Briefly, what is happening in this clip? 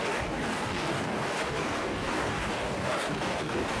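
Dhol-tasha ensemble playing together: many large barrel dhols beaten with sticks alongside tasha drums, a dense, unbroken wall of rapid drumming. The drumming is so loud at close range that the recording overloads into a continuous roar.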